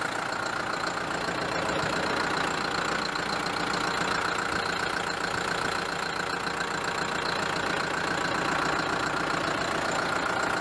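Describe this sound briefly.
New Holland TS110 tractor's four-cylinder turbo diesel engine running steadily at idle.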